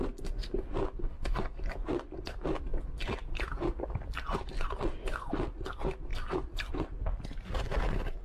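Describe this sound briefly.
Crunching and chewing of a bar of frozen ice coated in matcha powder: a dense, steady run of sharp crunches as the ice is bitten and ground between the teeth.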